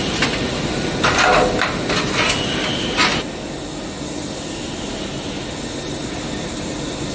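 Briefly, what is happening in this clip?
Steady low mechanical hum of running workshop machinery, with a few short metal clinks and knocks as diffusion pump parts are handled and fitted.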